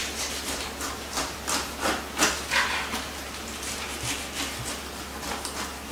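Kitchen knife slicing down through pineapple rind in a series of short scraping strokes.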